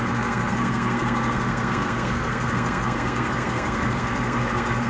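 Blanchard No. 18-36 vertical-spindle rotary surface grinder running with its magnetic chuck energised and turning, giving a steady, even hum.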